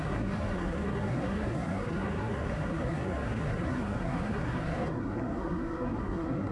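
Motorcycle riding flat out at steady high revs, with heavy wind rush. The engine's tones hold level. About four and a half seconds in, the higher whine and hiss drop away and a lower steady tone takes over.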